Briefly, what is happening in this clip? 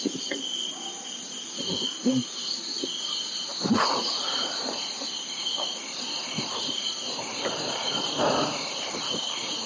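Night insect chorus: crickets chirping steadily in a high-pitched layer, with a few soft thumps and rustles scattered through.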